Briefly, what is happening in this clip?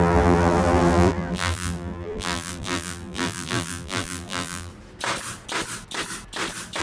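Pneumatic brad nailer firing about fifteen sharp shots in quick, uneven succession as nails are driven into MDF panels.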